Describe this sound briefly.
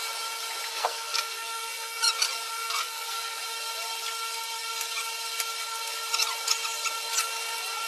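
Scattered clicks, knocks and rubbing of a large plastic truck-cab sun visor being lifted and fitted into place, over a steady hum.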